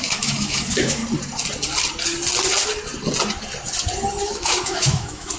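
Thin Bible pages rustling and flicking as they are turned in a search for a passage: a run of short, crisp papery flicks at an uneven pace.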